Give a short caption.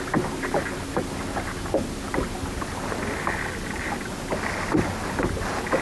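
Small waves lapping against the side of a bass boat, with scattered knocks and clicks of fishing tackle and an aluminium landing-net pole being handled.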